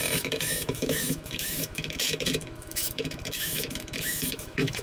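Cordless drill driver running in short repeated bursts as it backs screws out of the plastic housing of a food dehydrator, with small clicks and rattles between the runs.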